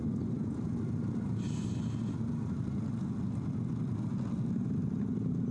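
Motorcycle engines running steadily at low speed in a slow-moving line of motorbikes, with a brief hiss about one and a half seconds in.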